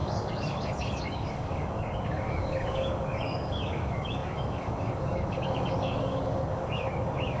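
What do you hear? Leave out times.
Small songbirds chirping and trilling in many short, scattered calls over steady low background noise.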